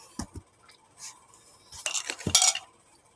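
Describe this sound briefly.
Handling and eating noises while eating a banana.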